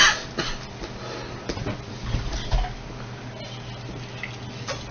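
A brief rustle at the start, then an aluminium soda can being handled and drunk from, with small clicks and a few sips and swallows.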